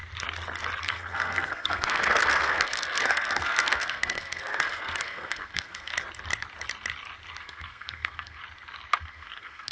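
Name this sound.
rain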